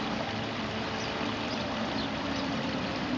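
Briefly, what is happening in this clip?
Small waterfall splashing over rocks, with the steady hum of a model diesel train's motor and gears growing louder as the train approaches.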